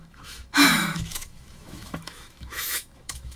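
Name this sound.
laughter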